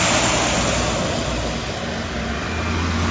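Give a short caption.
Buses driving past one after another.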